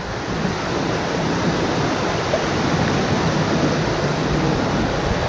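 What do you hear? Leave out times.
Steady rushing of a waterfall.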